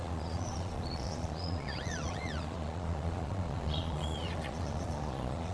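Birds chirping and calling: short high chirps scattered throughout, with quick swooping up-and-down notes about two seconds in and a falling call around four seconds, over a steady low background rumble.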